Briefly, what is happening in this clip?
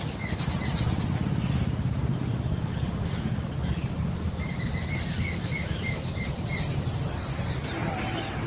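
Birds calling in the trees: several short, upward-sliding whistled chirps and quick runs of short repeated notes, over a steady low background rumble.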